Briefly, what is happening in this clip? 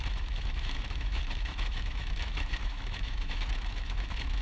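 Motorcycle cruising at a steady road speed: the engine runs evenly under a continuous rush of wind and road noise, with a deep steady rumble and no change in speed or gear.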